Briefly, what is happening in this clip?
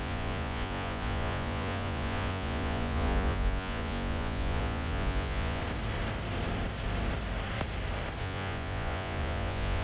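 Car driving at a steady speed along an asphalt road: an even rumble of tyres and engine, with no sudden events.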